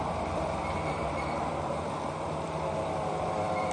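Diesel truck engine running slowly in crawling traffic, a steady low drone, with a sharp click right at the end.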